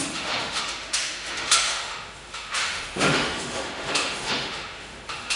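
Irregular knocks, clatters and scrapes of work and handling in a boat shed, with a louder thud about three seconds in.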